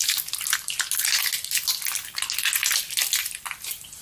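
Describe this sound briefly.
Wet, sticky slime being squeezed and stretched by hand: an irregular run of squelches and small crackling pops.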